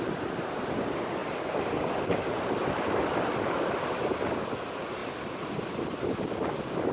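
Ocean surf washing up the beach, mixed with wind buffeting the microphone: a steady rushing noise that swells a little twice.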